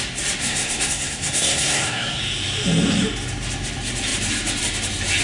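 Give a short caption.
Paintbrush bristles scrubbing and blending paint on a stretched canvas.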